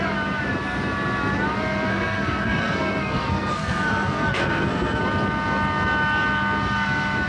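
Liebherr LTM 1500 mobile crane's diesel engine and hydraulic drive running steadily over a low rumble. Their whine steps down in pitch twice near the start and changes again about halfway, where there is a single sharp click.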